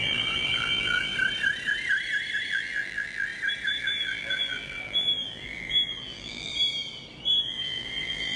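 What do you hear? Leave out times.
Many birds singing at once: overlapping chirps, whistles and fast trills.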